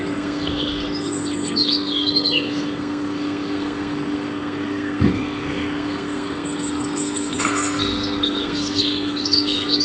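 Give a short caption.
Small birds chirping and trilling in two spells, over a steady low hum.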